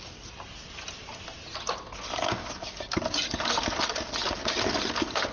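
Quick clicks, knocks and scraping of hard objects handled against each other, starting about one and a half seconds in after a quiet start.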